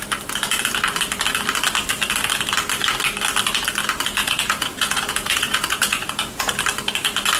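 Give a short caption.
Continuous fast typing on a mechanical keyboard with linear switches: Invyr UHMWPE stems in Durock linear housings with Cherry top housings and 67 g springs, all stock and unlubed. Dense, irregular key clacks.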